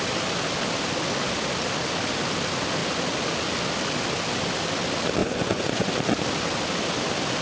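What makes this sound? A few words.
stream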